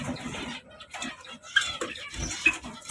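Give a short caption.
Small cage birds in a mixed aviary chirping and calling in short, scattered notes, with a few sharp knocks or flutters among them.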